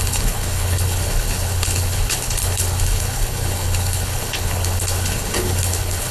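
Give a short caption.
Rice balls frying in an electric skillet: faint, steady sizzling with scattered small crackles and ticks, over a low hum.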